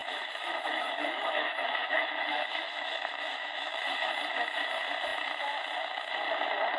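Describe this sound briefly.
Tecsun 2P3 AM radio's small speaker playing medium wave static and hiss, with faint station audio under the noise, as the dial is tuned up the band between stations.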